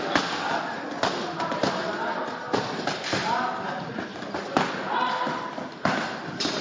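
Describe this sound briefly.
Boxing gloves smacking focus mitts in quick, irregular combinations, many sharp strikes throughout, with a voice talking over them.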